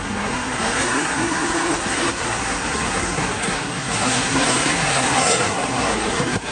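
Steady rumble of a car driving, its engine and tyre noise heard from the moving vehicle.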